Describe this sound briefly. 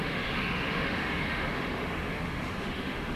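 Twin-engine jet airliner taxiing.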